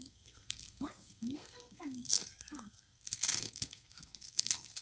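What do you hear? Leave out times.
Plastic wrapper of a Mini Babybel cheese being torn and crinkled open by hand, in several short crackly bursts.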